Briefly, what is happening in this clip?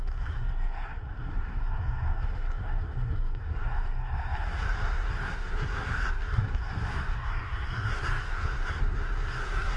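BMW E36 Compact's 2.8-litre straight-six driven hard around a circuit, heard from a camera mounted outside the car, with a heavy low rumble from wind on the microphone.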